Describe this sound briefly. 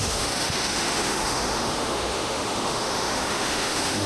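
Wind buffeting the microphone over a steady rush of water, with a plastic bag rustling in hand.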